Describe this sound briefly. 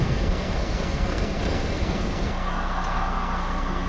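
Wind buffeting the microphone.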